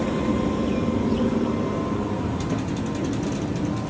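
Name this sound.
background noise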